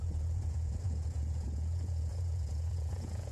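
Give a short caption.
A single-engine light airplane's piston engine idling, heard inside the cockpit with a steady low drone.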